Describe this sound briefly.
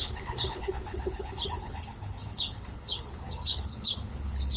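A flock of sparrows at a bird feeder chirping in short, repeated notes, with wings fluttering as birds come and go. A low steady rumble underneath.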